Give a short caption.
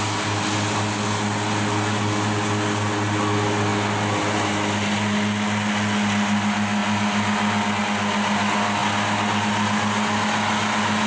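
Claas Cougar 1400 self-propelled mower running steadily under load while mowing: a diesel engine hum mixed with the whir of its disc mowing units cutting grass.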